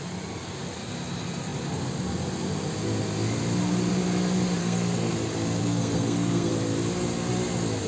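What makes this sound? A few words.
vehicle engine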